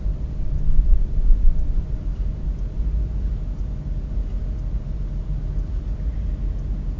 Auroville, Matrimandir, Inner chamber
world listening day, Auroville, India, Matrimandir, silence, meditation, inner chamber